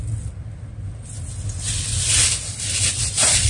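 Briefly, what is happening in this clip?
Clear plastic bag crinkling as it is handled, in several short rustles.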